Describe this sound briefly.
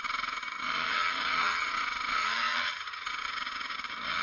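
Dirt bike engine revving up and down again and again, its pitch climbing and dropping with the throttle.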